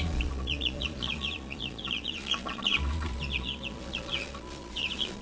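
A brood of young chicks peeping: a continuous chatter of short, high, falling peeps, several a second, from many birds at once.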